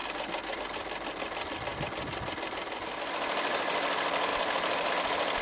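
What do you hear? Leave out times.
Restored Toyota 5001 electric sewing machine running, its needle stitching rows of decorative and zigzag stitches through fabric with a fast, steady clatter.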